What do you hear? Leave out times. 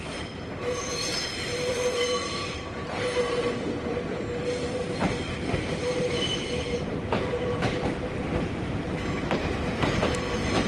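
Kobe Electric Railway 5000 series electric train rolling slowly through the depot. Its wheels squeal on the curves and click over rail joints and points.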